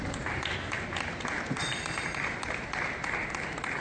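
Scattered applause: a few people clapping, a jumble of sharp claps at several a second.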